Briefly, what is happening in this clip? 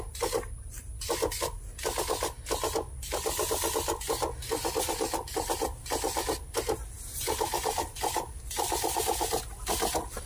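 Metal knapsack crop sprayer being pumped and sprayed.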